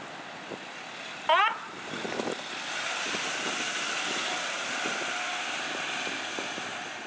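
A single short siren whoop rising sharply in pitch about a second in, then a fire department squad truck driving past, its engine and road noise swelling for several seconds and fading near the end.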